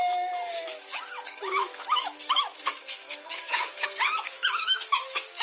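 Small dog whimpering and yipping in a string of short, high, rising-and-falling cries, several a second.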